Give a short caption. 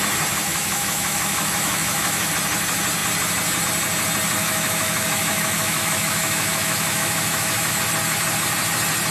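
Front-loading washing machine in its spin cycle: the steady hum of the motor and turning drum, running smoothly without fault.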